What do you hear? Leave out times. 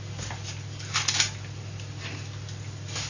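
Flat knife scraping and tapping against a foil baking tray while spreading thick cake batter: a handful of short scrapes and clicks.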